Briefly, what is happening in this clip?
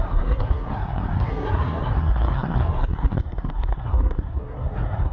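Wind buffeting the camera's microphone: a deep rumble that rises and falls in gusts.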